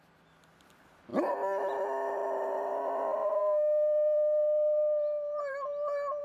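Golden retriever howling: after a quiet first second, a long, loud howl starts with a full, many-layered sound, then settles into one steady held note that wavers near the end.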